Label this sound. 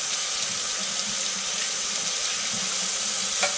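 water tap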